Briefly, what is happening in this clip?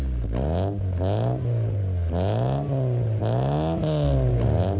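2000 Honda Civic's four-cylinder engine heard through an aftermarket catback exhaust.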